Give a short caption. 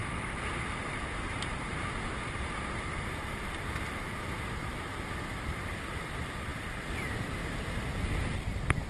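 Wind rushing over the microphone of a camera riding on a moving bicycle, with a steady low rumble from the tyres on the road.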